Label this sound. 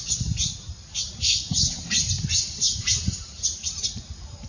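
monkey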